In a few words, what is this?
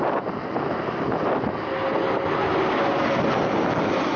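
jet airliner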